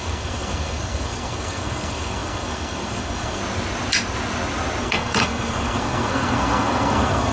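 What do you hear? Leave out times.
A tobacco pipe being lit and smoked over a steady low hum.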